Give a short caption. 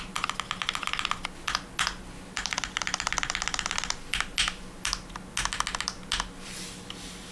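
Typing on a Keychron Q1 mechanical keyboard with an aluminium plate, tape mod and case foam removed, fitted with lubed Cherry MX Black Hyperglide linear switches and GMK keycaps.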